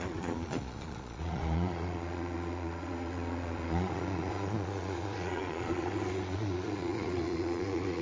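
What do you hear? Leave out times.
Kubota DC-68G combine harvester's diesel engine running steadily as the machine churns through water, the reel splashing.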